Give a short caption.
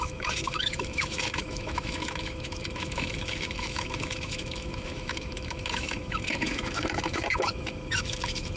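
Styrofoam packing blocks squeaking and creaking as they are worked out of a monitor box, mixed with rustling of cardboard and packaging.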